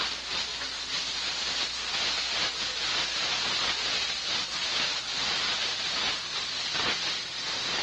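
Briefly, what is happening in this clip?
Plastic shopping bag rustling and crinkling loudly and without a break as it is shaken, swung and set down with a cat inside.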